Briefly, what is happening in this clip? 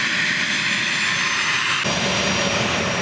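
The twin General Electric TF34 turbofan engines of an A-10 Thunderbolt II running on the ground: a steady jet rush with a high turbine whine.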